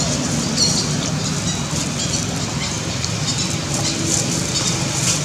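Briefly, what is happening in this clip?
Steady outdoor background noise under a constant low mechanical hum, with faint, brief high ticks and chirps scattered through it.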